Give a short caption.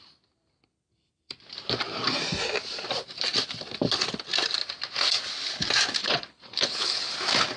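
Model-airplane packaging being opened and handled.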